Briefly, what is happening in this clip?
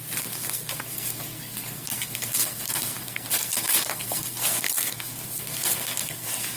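Wrapping paper crinkling and tearing in irregular bursts as a yellow Labrador puppy rips it off a present with its teeth while pinning it with a paw.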